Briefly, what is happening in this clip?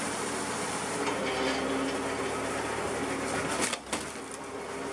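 Homemade tractor-PTO hydraulic wood splitter running steadily, its engine-and-pump note changing in stretches as the ram works. Sharp cracks of hardwood rounds splitting against the wedge are heard several times.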